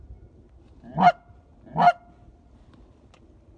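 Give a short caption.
Goose honking: eight short, loud single honks.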